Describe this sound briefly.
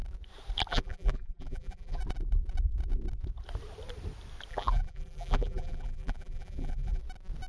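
Muffled water rumble and sloshing heard through a waterproof camera held under and at the sea surface, with scattered knocks and splashes of water and handling against the housing.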